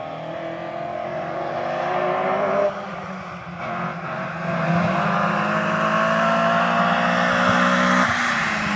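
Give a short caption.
Opel Kadett GTE Group 2 rally car's four-cylinder engine revving hard at full throttle, pitch climbing and dropping again and again through gear changes as the car comes past at speed.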